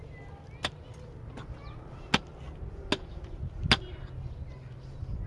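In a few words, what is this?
tool strikes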